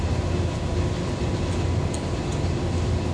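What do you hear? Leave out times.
Steady low hum of room machinery, with a faint steady whine above it and a few faint ticks.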